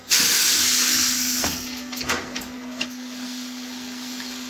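Pneumatic passenger doors of a MAN Lion's Classic city bus converted to electric drive, working with a loud, sudden hiss of compressed air about a third of a second in, followed by a few clunks and a continuing hiss over a steady hum.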